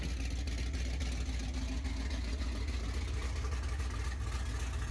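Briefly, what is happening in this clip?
Loud, steady running of the swapped 4.8 L LS V8 in an '04 Mustang GT on open straight headers, with no exhaust pipes or mufflers behind them.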